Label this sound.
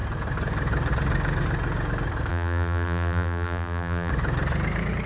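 tractor engine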